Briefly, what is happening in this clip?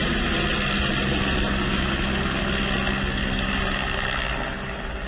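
Helicopter flying past with its load line hanging.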